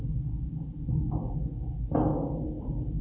Grand Glaize Bridge, Valley Park, Missouri, USA - Grand Glaize Bridge
Recording from geophone attached to metal fitting of fence to bridge over Grand Glaize Creek.
Missouri, United States, 8 August 2021, ~15:00